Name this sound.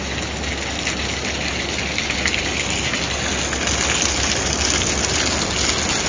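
water stream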